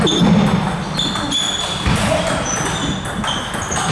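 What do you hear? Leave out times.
Table tennis ball clicking rapidly back and forth between bats and table through rallies, each hit a short sharp tick, in a reverberant sports hall. Voices carry in the background.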